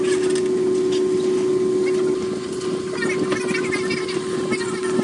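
A steady hum with a single constant tone, with a few faint light clicks and faint distant voices in the middle.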